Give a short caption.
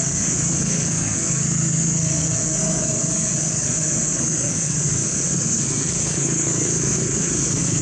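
Steady outdoor background of road traffic, a low continuous rumble.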